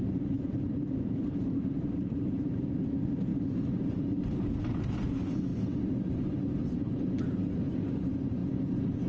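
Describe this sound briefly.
Steady low drone heard inside the cabin of an Airbus A350-900 taxiing, its Rolls-Royce Trent XWB engines at taxi power, with a few faint ticks.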